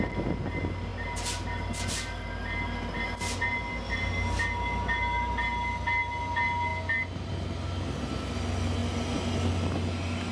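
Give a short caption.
VIA Rail F40PH-2 diesel locomotives and stainless-steel passenger cars rolling slowly past at a station stop, with a steady low engine rumble and wheel noise.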